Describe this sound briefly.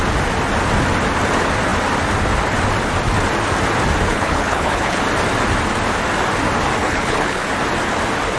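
Steady, dense rainfall.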